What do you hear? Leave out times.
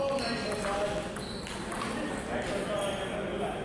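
Table tennis rallies: sharp clicks of the ball on the paddles and its bounces on the table, echoing in a large gym hall, with voices in the background.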